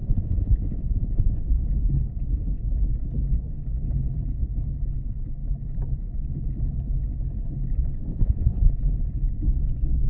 Kimbartiškė, Lithuania, tree over fortification
another German WWI fortification bunker. some half fallen trees over it. contact microphone recording
29 February 2020, 12:30